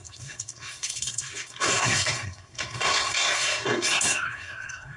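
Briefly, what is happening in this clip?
Cooking oil poured onto a hot charcoal set on foil in a karahi of mutton curry: a faint trickle.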